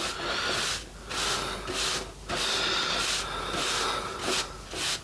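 A large decorator's brush sweeping over a static-grass-flocked plastic hill in repeated soft swishes, about one a second, brushing off the loose excess grass once the glue has dried.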